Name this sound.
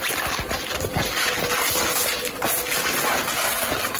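puppy paws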